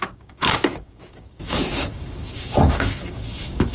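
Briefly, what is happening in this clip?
A wooden picture frame and fabric being handled: scattered clicks and taps from the frame's metal backing clips and backing board.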